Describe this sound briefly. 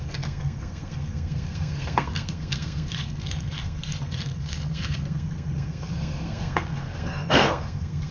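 Light clicks and taps of small plastic clock parts being handled and fitted by hand, over a steady low hum.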